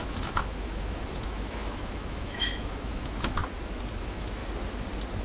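Scattered clicks of a computer mouse and keyboard, about eight spread unevenly over a few seconds, over a steady low hum.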